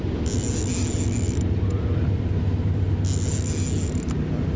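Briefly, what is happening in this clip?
Boat motor running steadily at low speed.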